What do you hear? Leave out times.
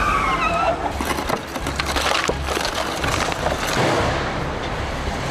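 Car tyres squealing as a car skids across paving, with its engine running underneath.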